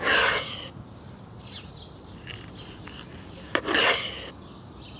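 A long knife slicing down between the bones of a rack of smoked spare ribs, twice. Each cut is a sharp click followed by about half a second of scraping as the blade goes through the crust onto the cutting board.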